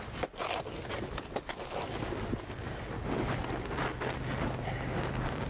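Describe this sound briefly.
Blunt machete chopping at banana stalks and undergrowth: irregular hacks and cracks of the stems with rustling of dry leaves.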